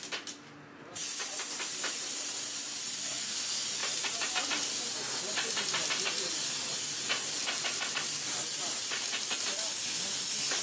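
Pneumatic staple gun on a compressed-air hose, stapling fur pelts to a wooden board: many sharp irregular clicks over a steady loud hiss of air. It stops abruptly about a second before the end.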